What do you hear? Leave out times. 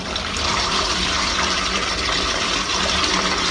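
INA washout toilet flushing from its push button.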